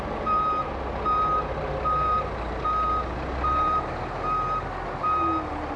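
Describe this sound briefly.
A vehicle's reversing alarm beeping in an even, steady rhythm over the low running of a heavy diesel dump truck engine as the truck manoeuvres.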